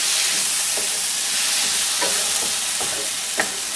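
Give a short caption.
Potato pieces and masala sizzling in oil in a nonstick kadai, stirred with a metal spatula that scrapes and knocks against the pan several times.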